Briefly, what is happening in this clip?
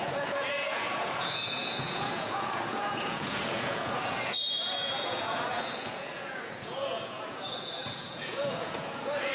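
Indoor volleyball play in a busy hall: a volleyball being struck and landing, with sharp thuds scattered throughout, over a constant babble of players and spectators.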